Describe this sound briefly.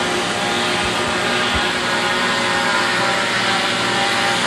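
Quadcopter's propellers buzzing overhead, a steady hum of many tones that wavers slightly in pitch.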